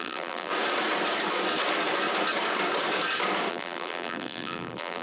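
Macadamia nut cracking machine running with a steady motor hum while nuts are fed into its hopper. The hard brown shells crack in a dense, rapid clatter of nuts and shell pieces, which thins out near the end.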